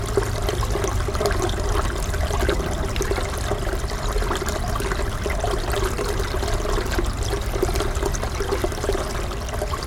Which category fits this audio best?
Soundscapes > Other